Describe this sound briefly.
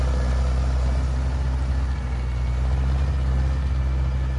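Belarus 925 tractor's diesel engine running steadily while its rear rotary tiller churns dry, cracked soil.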